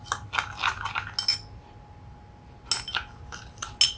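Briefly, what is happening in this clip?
Metal spoon stirring sugar, salt and ground chili in a cut-glass bowl.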